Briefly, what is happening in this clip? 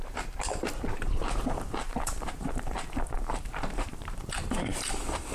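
Close-miked chewing of spicy napa cabbage kimchi wrapped around boiled pork, with crunching and wet mouth sounds.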